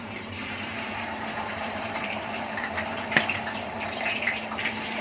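Chital fish pieces coated in salt and turmeric frying in hot mustard oil in a kadai: a steady sizzling hiss that swells as the first piece goes into the oil, with a few sharp crackles.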